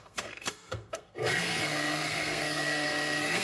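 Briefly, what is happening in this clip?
A few taps of a spatula on the mixer's beater.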